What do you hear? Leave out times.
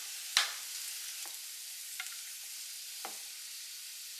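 Sliced onion and meat sizzling in hot oil in a stainless-steel frying pan, stirred with wooden chopsticks that tap against the pan.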